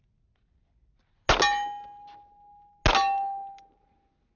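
Two .45 1911 pistol shots about a second and a half apart, each followed by the ringing of a struck steel target.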